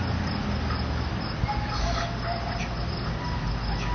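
A steady, high insect trill, of the cricket kind, over a low rumble.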